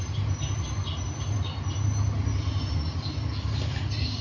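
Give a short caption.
Background ambience.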